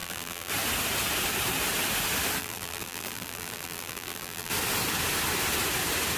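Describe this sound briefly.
Waterfall cascading onto rocks.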